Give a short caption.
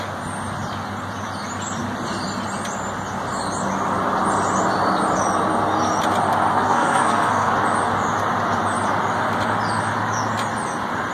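Many small birds chirping over and over, short quick notes, above a steady rushing background noise.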